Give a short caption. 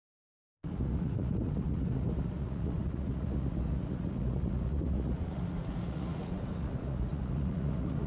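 Sirens wailing, several rising-and-falling sweeps overlapping one another over the steady hiss of rain.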